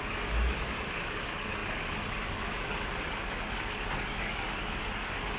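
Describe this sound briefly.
Steady background of vehicle and traffic noise.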